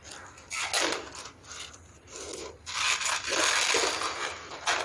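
Handling noise as jewellery is moved about and a beaded necklace is lifted from a plastic drawer organiser: a brief rustle about a second in, then a longer stretch of rustling and light rattling.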